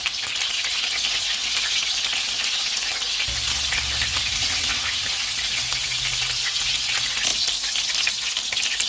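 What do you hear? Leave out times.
Beef mince kababs shallow-frying in hot oil in a nonstick pan.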